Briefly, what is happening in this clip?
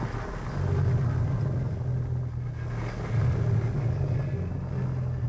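A low, steady engine-like rumble.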